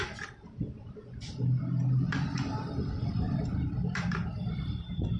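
Scattered sharp clicks and knocks of hand tools and engine parts being handled during motorcycle engine assembly, four or five in all, over a steady low hum.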